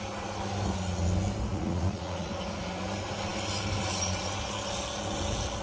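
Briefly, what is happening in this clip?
Heavy equipment's diesel engine running steadily.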